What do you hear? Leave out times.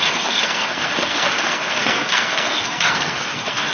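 A brood of young chicks peeping without pause, many short high cheeps overlapping one another, with a few sharp clicks here and there.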